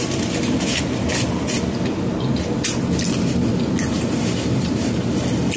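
Paper napkin crinkling and rustling as it is handled and folded, in short crisp crackles with one sharp tick about three seconds in, over faint chewing.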